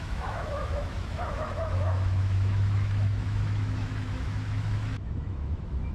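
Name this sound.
fountain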